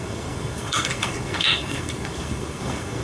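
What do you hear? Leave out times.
Near quiet, with about five faint clicks and taps: small plastic alcohol ink bottles being handled and set down on a tabletop.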